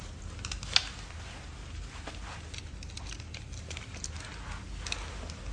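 Tense room tone: a low steady hum with scattered faint small clicks and rustles.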